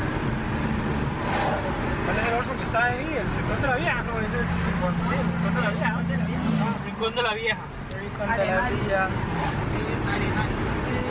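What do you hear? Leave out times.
Road and engine noise inside a moving car's cabin.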